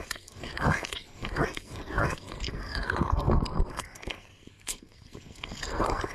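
Hands cupping and rubbing over the ears of a binaural dummy-ear microphone, heard close up as irregular swishing, crackly strokes about once a second with low rumble. A sharp click comes near the end.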